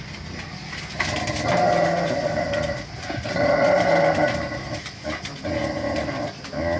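Two dogs play-fighting and vocalizing, with drawn-out growl-like sounds in bouts of about a second each, the loudest about three and a half seconds in.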